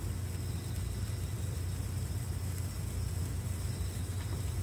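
Handheld spouting firework burning with a steady hiss, over a low rumble.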